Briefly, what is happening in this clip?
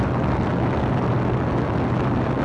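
Cabin noise of a Cirrus SR22T in flight: its turbocharged six-cylinder engine and propeller running at steady power under the rush of air, a constant loud drone with a steady low hum that never changes.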